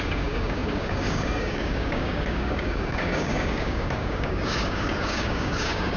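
Construction-site ambience: a steady low rumble with scattered clicks and a couple of short high pings, then a run of sharp knocks, about three a second, over the last two seconds.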